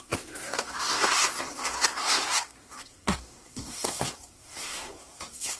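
Paper rustling and sliding as a card tag and the pages of a handmade paper journal are handled, with a few light clicks and taps. It is faint, with the longest rustle about a second in.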